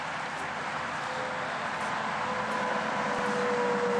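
A motor vehicle running, heard as a steady noise with a faint tone that sinks slowly in pitch from about a second in.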